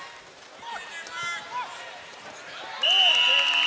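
Scattered shouts from players and spectators during a flag football play in an indoor arena. About three seconds in, the noise jumps as a long, high, shrill tone starts over crowd noise.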